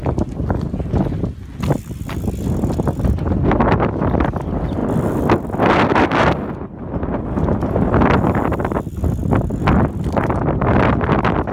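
Gusty wind rumbling on the microphone, with a road bicycle riding slalom around cones close by on asphalt. The loudest stretch comes about five and a half seconds in, as the bike passes nearest.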